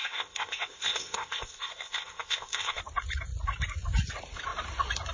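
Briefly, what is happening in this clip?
Chukar partridges calling, a rapid run of repeated clucking chucks.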